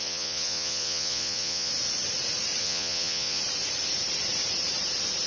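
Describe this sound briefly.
Multiblade block cutter's large diamond circular saw blades cutting through a granite block under a water-cooling spray. The sound is a steady, loud hiss with a high whine over it.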